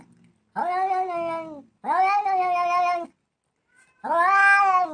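Domestic cat giving three long, drawn-out meows, each about a second long, with short pauses between them.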